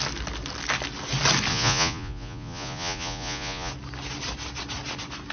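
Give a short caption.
A clear plastic bag crinkling as hands handle a doll inside it and pull her out.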